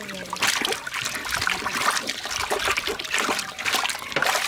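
Water splashing and trickling as hands rub and turn whole bottle gourds in a large pot of water: many irregular small splashes.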